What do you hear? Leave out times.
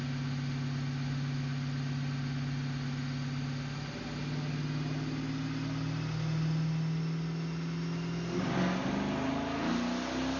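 A 2013 Chrysler 300 SRT8's 6.4-litre 392 Hemi V8, breathing through a K&N cold-air intake and an SLP Loudmouth cat-back exhaust, running under load on a chassis dyno. The revs climb slowly.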